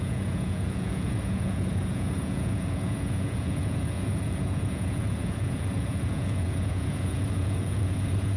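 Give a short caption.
Cabin noise of a small high-wing propeller plane climbing out after takeoff: the engine and propeller make a loud, steady drone with a deep hum and a thin high whine above it.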